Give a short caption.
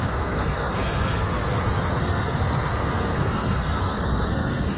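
Steady, dense rushing noise of fast-flowing floodwater.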